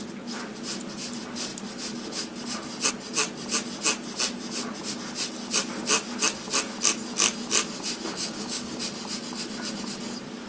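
Tim Holtz Distress Marker Spritzer's squeeze bulb pumped over and over, each squeeze blowing a short puff of air across the marker tip to spray ink: a long run of quick hissing puffs, about three a second, loudest in the middle and tapering off near the end.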